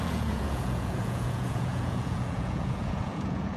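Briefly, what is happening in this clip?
Front-loader garbage truck's diesel engine running as it drives away and accelerates, the engine note stepping up and down with gear changes.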